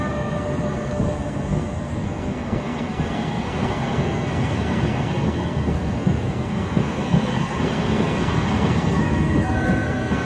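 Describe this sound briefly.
NS class 186 (Bombardier TRAXX) electric locomotive pulling away with an Intercity Direct train. Its electric drive whines in several tones that slowly rise in pitch as it gathers speed, over the growing rumble of wheels on the rails as the coaches roll past.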